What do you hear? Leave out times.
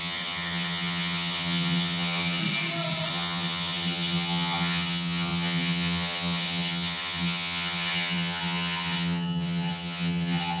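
Coil tattoo machine buzzing steadily as it needles ink into skin.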